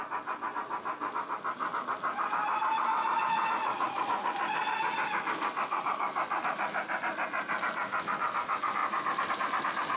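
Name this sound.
model train sound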